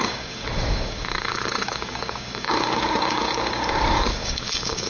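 Ragdoll kitten purring in stretches, a rough rumble that pauses briefly early on. Two sharp clicks come near the end and are the loudest sounds.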